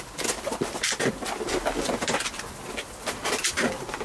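Utility knife slitting packing tape on a cardboard box, with tape ripping and the cardboard flaps being pulled open: an irregular run of scrapes and rips, the loudest about a second in and again about three and a half seconds in.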